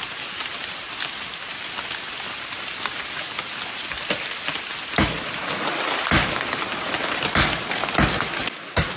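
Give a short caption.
A blade chopping into a sapling's wood.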